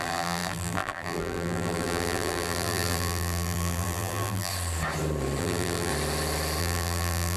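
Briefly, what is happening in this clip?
Abarth 595 Competizione's tuned 1.4-litre turbocharged four-cylinder engine and exhaust under acceleration, the pitch climbing slowly through each gear, with three brief breaks for upshifts.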